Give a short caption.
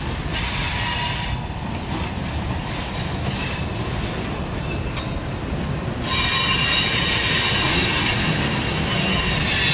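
Freight cars rolling past at close range: a steady rumble of steel wheels on rail.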